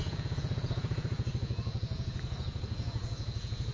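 Small motorcycle engine running close by, a fast, even low putter that holds steady.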